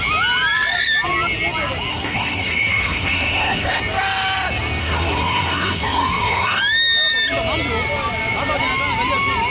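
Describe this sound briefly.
A procession of motorcycles running.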